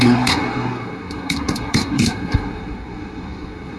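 Computer keyboard keys tapped in a short, uneven run of about ten clicks, typing a web address, with the taps thinning out after about two and a half seconds.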